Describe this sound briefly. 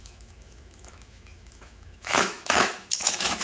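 Plastic packing wrap and a cardboard box crinkling and rustling as plates are unpacked by hand. The sound comes in bursts.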